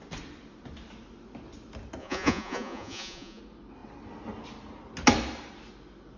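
Built-in dishwasher door pulled open with a clatter of clicks and rattles, then pushed shut with one sharp bang near the end.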